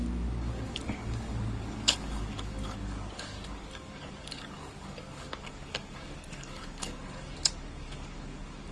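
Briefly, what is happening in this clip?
A person eating close to the microphone, chewing and biting, with sharp clicks now and then.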